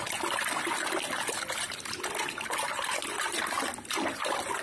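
Soapy water in a basin sloshing and splashing irregularly as a hand swishes small plastic toys through the foam to wash them.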